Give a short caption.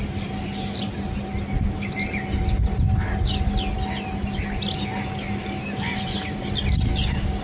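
Small birds chirping in short, scattered calls over a faint steady hum.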